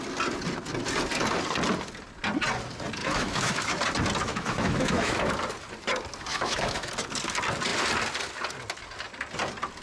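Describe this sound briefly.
Rustling and crunching of dry brush and debris.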